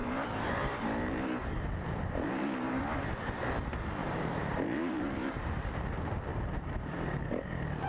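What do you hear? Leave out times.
Dirt bike engine revving up and down again and again as it is ridden hard around a sandy track, heard from the rider's helmet camera.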